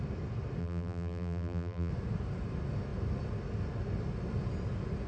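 Steady low rumble of a car idling, heard from inside its cabin.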